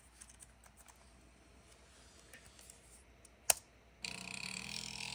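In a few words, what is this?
stepper motor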